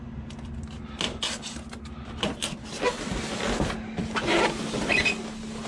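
A knife cutting packing tape on formed foam packaging, with a few sharp clicks and knocks and a stretch of scraping and rustling a little past halfway. A faint steady hum runs underneath.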